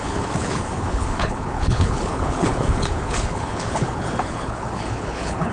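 A few faint, scattered clicks and knocks of an outboard motor's gear shift control being handled and moved toward neutral.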